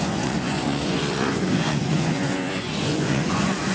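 Several motocross dirt bikes running together, their engines overlapping and revving up and down as they ride over the jump.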